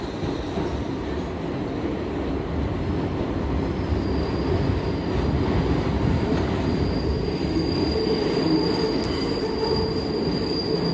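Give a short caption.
New York City subway train running, heard from inside the car: a steady rumble of wheels on the rails.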